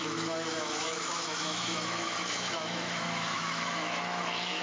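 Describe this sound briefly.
A banger-racing car's engine is held at high revs as the car spins its wheels, with tyres squealing and skidding on the track.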